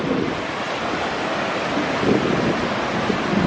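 Ocean surf breaking on a sandy beach, a steady rush of waves with wind buffeting the microphone.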